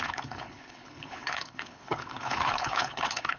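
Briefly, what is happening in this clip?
Mussels in their shells clicking and clattering against each other and the metal saucepan as a silicone spatula stirs them through tomato sauce, with wet sloshing of the liquid. The clicks come irregularly throughout.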